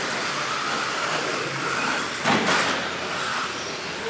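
Radio-controlled 2WD short course trucks racing on a dirt track: a rising and falling electric-motor whine with the rush of tyres on dirt, and a sudden louder burst of noise about two and a half seconds in.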